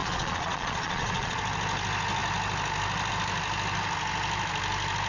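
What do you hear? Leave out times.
TAFE 5900 DI tractor's diesel engine running steadily under load while pulling a rotary tiller, its blades churning dry soil.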